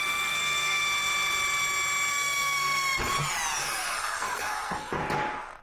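Electric power drill running at steady full speed, drilling a hole in a metal rack panel, with a steady high whine. About three seconds in it is released and its whine falls as it spins down, followed by a few knocks and clatters.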